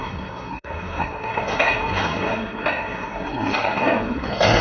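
Metal clinking and clanking of barbell weight plates in a gym, repeated short ringing strikes, with a louder clatter near the end.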